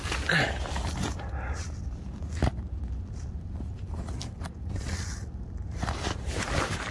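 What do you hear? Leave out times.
Footsteps and handling noise from a handheld camera, with a few sharp knocks over a steady low rumble.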